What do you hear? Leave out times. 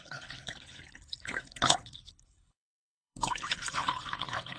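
Stream of water pouring and splashing into an empty glass aquarium tank as it fills.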